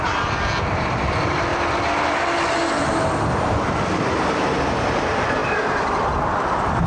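Heavy trucks and highway traffic passing close by: a steady rumble of diesel engines and tyre roar as vintage semis hauling loaded lowboy trailers go past, with a brief louder rush near the end.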